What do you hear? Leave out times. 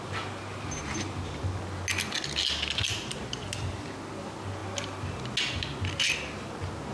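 Short metallic clinks and taps at irregular intervals, a dozen or so, from a timing-belt tensioner roller and tools being handled and fitted in the engine bay.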